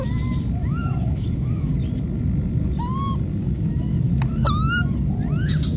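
Baby macaques giving short, arched, squeaky coo calls, roughly one every second, over a steady low background rumble.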